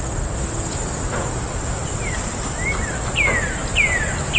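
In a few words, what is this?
nature ambience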